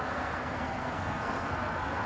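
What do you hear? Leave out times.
Steady noise of a small jon boat under way: wind on the microphone over a low, even hum.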